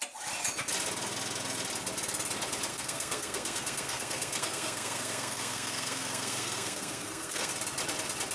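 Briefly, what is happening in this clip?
Brand-new Predator 212cc single-cylinder overhead-valve engine on a snowblower, pulled with its recoil starter on a cold first start with the choke on.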